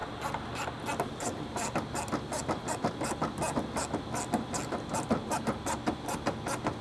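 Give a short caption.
Hand ratchet clicking in quick runs as a bolt is turned in by hand.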